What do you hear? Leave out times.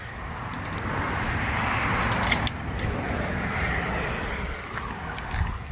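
Footsteps of someone walking outdoors.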